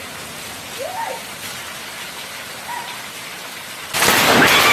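Heavy rain falling steadily, then about four seconds in the sudden, very loud crack of a lightning strike close by, lasting about a second and cutting off abruptly.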